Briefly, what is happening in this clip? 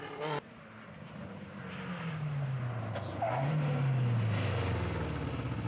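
Rally car engines at full throttle on a stage. A rear-engined Škoda revs up and down repeatedly as it shifts gear and brakes for bends, cut off abruptly a few times. Later another car is heard accelerating.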